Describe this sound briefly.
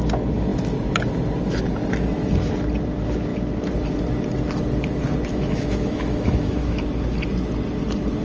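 Steady outdoor background: a constant hum with indistinct voices of people talking. Occasional sharp clicks from a plastic fork against a clear plastic salad bowl.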